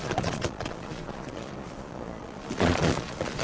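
A suitcase being lifted and handled: a few soft knocks, then a louder scrape and bump about two and a half seconds in, over a low steady rumble.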